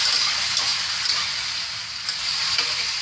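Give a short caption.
Chopped mustard greens sizzling in hot peanut oil in a wok as they are stir-fried, a steady frying hiss with a few faint taps of the spatula against the pan.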